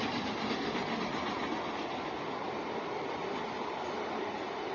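Steam-hauled express train passing close by: LNER A3 Pacific 'Flying Scotsman' goes by at the start, then its line of carriages rolls past, giving a steady, loud running noise of wheels on rail. It is slightly louder in the first second or so.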